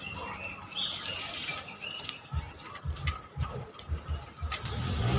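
Outdoor ambience with a few short bird chirps and irregular low rumbling bumps on the microphone. A vehicle engine rises in pitch near the end.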